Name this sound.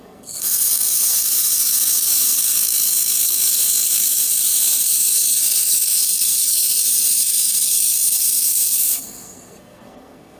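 laser welder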